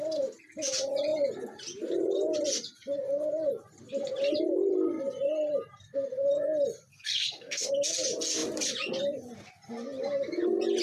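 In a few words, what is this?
pigeon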